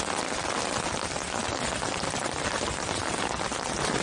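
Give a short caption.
Steady rain falling onto the open water of a lake: a dense, even hiss made of countless small drop splashes.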